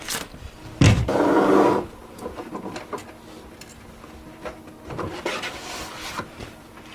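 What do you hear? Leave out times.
Small objects being handled and set down on a desk.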